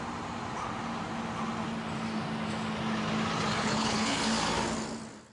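Street traffic: a motor vehicle's engine hum and tyre noise building as it passes close, loudest about four and a half seconds in, then fading out to silence near the end.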